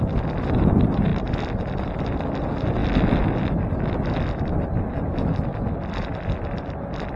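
Wind buffeting the microphone of a bicycle-mounted camera while riding, over a steady road rumble that swells twice, with light rattles throughout.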